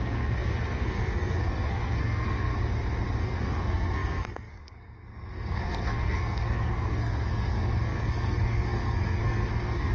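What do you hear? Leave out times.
Two CSX Tier 4 diesel-electric locomotives working at full throttle in notch 8 as they approach: a steady, deep engine drone that grows slightly louder.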